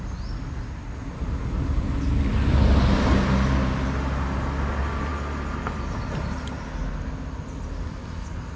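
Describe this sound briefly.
A motor vehicle passing on the road.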